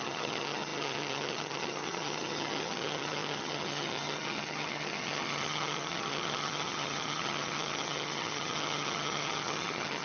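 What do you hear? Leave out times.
1992 Ford Explorer's 4.0-litre V6 running steadily, heard up close in the open engine bay, now fed by a newly replaced fuel pump.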